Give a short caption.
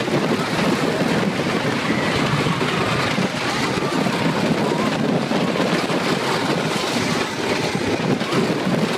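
GoldStriker wooden roller coaster train running at speed over its track, a loud steady rumble and rattle throughout.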